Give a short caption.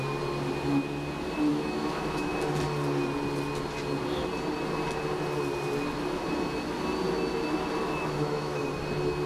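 Scattered knocks and clicks.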